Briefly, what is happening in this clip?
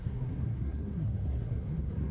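A car driving through standing floodwater on a street, heard from inside the cabin.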